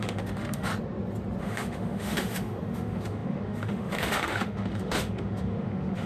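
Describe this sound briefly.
Repeated rubbing and scrubbing strokes from household cleaning over a steady low hum.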